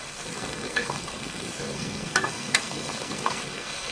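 Blanched sweet potato stems sizzling in a wok as they are stir-fried and tossed to mix in the seasoning, with the wooden spoon and chopsticks clicking against the pan a few times, the two loudest taps close together about two and a half seconds in.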